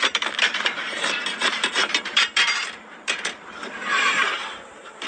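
Loaves being scraped off the inside wall of a clay tandoor with a long-handled metal scraper: a dense run of scrapes, clicks and knocks, then longer rasping scrapes near the end.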